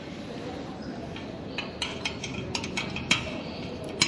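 Light metallic clicks and clinks of a clevis pin and cable fitting being worked into an aluminium elevator control horn. They come as a quick, irregular run in the second half, with one louder click near the end.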